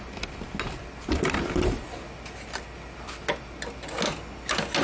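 Handling clicks and knocks of a hard drive in a plastic 5.25-inch bay bracket being brought to and pushed into the steel drive bay of a computer tower case, with heavier thumps about half a second and a second in.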